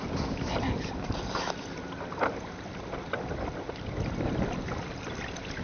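Steady wind noise buffeting the microphone over water moving along the hulls of a small Hobie sailing trimaran, with a few short ticks in the first seconds.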